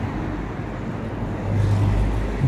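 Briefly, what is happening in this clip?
Street traffic noise.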